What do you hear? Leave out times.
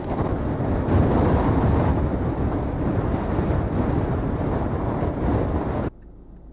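Hurricane wind and heavy rain rushing across the microphone.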